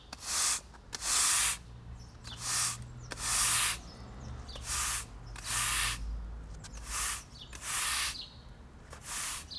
Nürtingen, Deutschland - Swabian 'Kehrwoche'
PCM-D50
...when it's our week to clean the communal areas